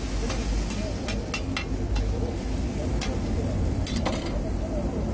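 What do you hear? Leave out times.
Food frying on a steel flat-top griddle, sizzling steadily.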